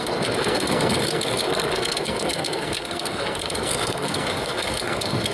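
Bicycle tyres rolling over a crushed-gravel trail: a steady gritty crunch made of many tiny clicks.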